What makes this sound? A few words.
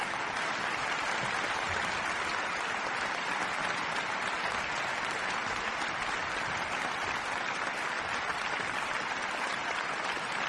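applause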